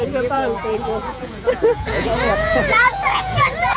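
A crowd of children shouting and squealing over one another, rising to high-pitched squeals about two seconds in.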